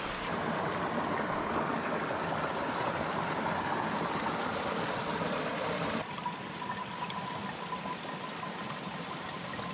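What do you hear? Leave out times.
Shallow rocky stream running over stones, with water gurgling into a soft water-filter pouch as it is held under the surface and filled.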